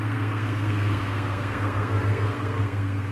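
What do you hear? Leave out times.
Steady low electric machine hum that holds the same pitch throughout. It gets louder.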